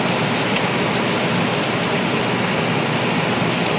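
Heavy rain falling steadily, an even hiss with scattered light ticks of individual drops.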